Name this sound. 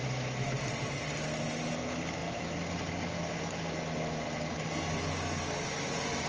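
winch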